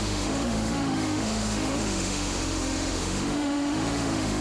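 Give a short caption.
Husqvarna TE250 enduro motorcycle's single-cylinder engine being ridden, its revs rising and falling over and over with throttle and gear changes. Heard loud and close from a camera mounted on the bike.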